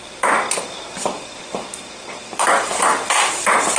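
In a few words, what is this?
table tennis ball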